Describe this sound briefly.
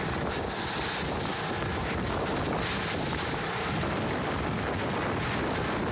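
Motorboat running at speed over open water: a steady engine drone under rushing water, with heavy wind noise buffeting the microphone.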